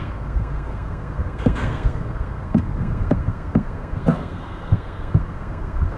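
Computer mouse clicking, about nine short sharp clicks at irregular intervals over a steady low background hum.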